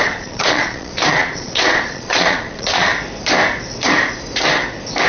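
Coin hip scarves jingling together in an even rhythm, about two shakes a second, as the dancers move their hips in unison.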